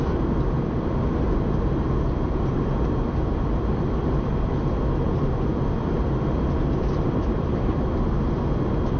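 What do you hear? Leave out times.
Steady in-flight cabin roar of an Airbus A321neo heard at a window seat, engine and airflow noise, with a faint high steady tone.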